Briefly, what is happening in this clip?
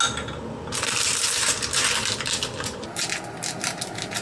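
Eggs being beaten with a spatula in a glass measuring cup.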